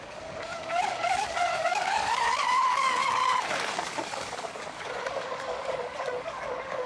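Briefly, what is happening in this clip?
Radio-controlled catamaran speedboat driven by a Lehner brushless electric motor, running at speed with a high motor whine that rises in pitch and grows loud.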